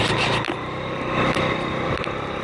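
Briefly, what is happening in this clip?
Small motor scooter's engine running under the rider, heard from the seat.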